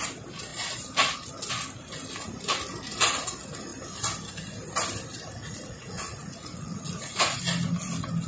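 Pot of sinigang fish broth coming to a simmer: irregular small pops and ticks of bubbles breaking, a few each second, over a faint low rumble.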